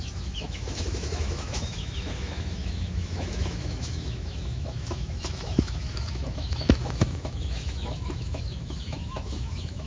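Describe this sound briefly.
Chickens clucking faintly in the background over a low steady rumble.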